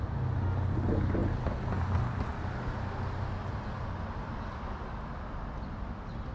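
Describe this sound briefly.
City street traffic noise, a steady hum of road vehicles.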